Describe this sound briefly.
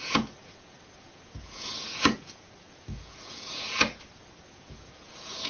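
Knife slicing through kinetic sand, faint.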